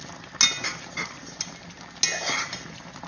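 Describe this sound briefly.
A spoon stirring a pot of simmering soup, scraping and knocking irregularly against the metal pot, over a steady bubbling.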